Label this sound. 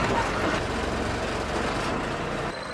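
bus horn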